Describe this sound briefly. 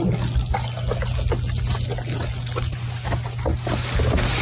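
A bullmastiff's paws stepping faintly through fresh snow.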